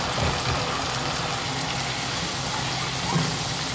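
Sardine sauce simmering and sizzling in a nonstick pan on a gas burner under freshly added slices of patola (sponge gourd), a steady hiss. Two soft knocks come about half a second in and just before the end.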